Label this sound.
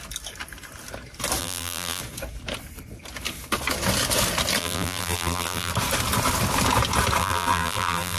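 food wrapper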